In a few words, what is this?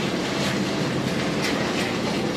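pot stirring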